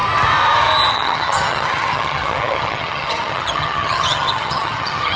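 Busy volleyball tournament hall: scattered sharp thuds of volleyballs being hit and bouncing on the courts, over a steady din of players' and spectators' voices, with a loud shout or cheer about half a second in.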